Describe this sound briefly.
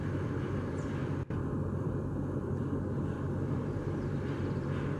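Jet engines of an Airbus A330 airliner passing overhead at altitude, a steady distant rumble.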